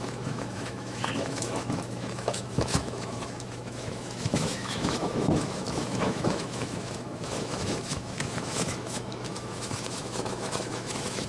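Soft rustling and scuffling of a baby cinnamon capuchin monkey tussling with a person's hand on a shaggy rug, with scattered small clicks and knocks, the sharpest about five and a half seconds in and another near the end.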